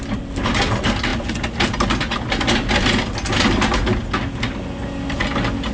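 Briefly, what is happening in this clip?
Hidromek excavator's diesel engine running under load, heard from inside the cab, with the hydraulics working as the boom and bucket move.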